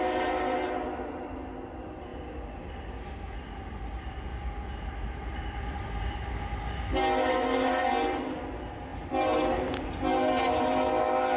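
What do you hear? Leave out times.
Air horn of the lead GE locomotive of a CSX freight train, sounding the grade-crossing signal as it approaches: long, long, short, long. Under the horn, the low rumble of the approaching train grows.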